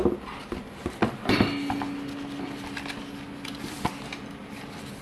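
Handling of cardboard packaging: scattered taps, knocks and scrapes as a long cardboard box holding helicopter main blades is lifted out and opened, with one sharper knock about four seconds in. A faint steady low hum runs underneath from about one and a half seconds in.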